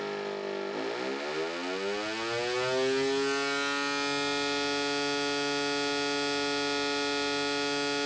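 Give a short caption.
S145 low-tone electric motor siren sounding the fire-alarm signal.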